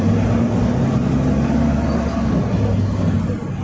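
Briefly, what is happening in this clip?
PAZ 32054-04 bus with a YaMZ-53423 four-cylinder turbodiesel, heard from inside the cabin while driving along.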